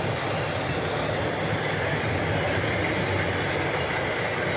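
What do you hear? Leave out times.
Loaded double-deck car-transporter wagons of a freight train rolling past at close range: a steady, loud rumble of wheels on rail.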